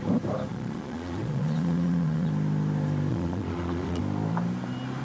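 Coach bus engine running as the bus drives along a dirt road, getting louder a little over a second in and climbing in pitch near the end, with a few knocks in the first second.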